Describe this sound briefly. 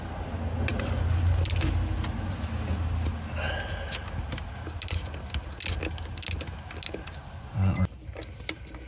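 A 3/8-inch drive ratchet clicking in quick runs as a T27 Torx screw is backed out of the fuel pressure spring housing on a 7.3 Power Stroke's fuel bowl.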